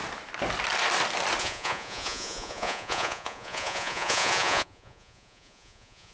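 Stiff paper flower wrapping rustling and crinkling as a bouquet is unwrapped by hand, cutting off suddenly about two-thirds of the way through. The tail of a guitar tune fades out at the very start.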